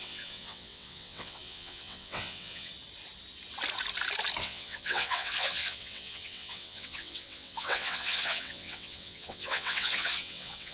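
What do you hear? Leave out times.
Water trickling and splashing as a German Shepherd puppy's body is washed.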